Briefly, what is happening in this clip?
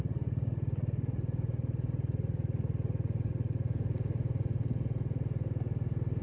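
Motorcycle engine running steadily while being ridden at low speed.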